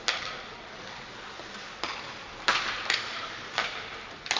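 Ice hockey stick and puck clacks in play on the rink: about six sharp, separate knocks over a few seconds, over the steady hiss of the arena.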